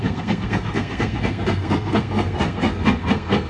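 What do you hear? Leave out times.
Rail sounds at a level crossing with the barriers down and a train approaching.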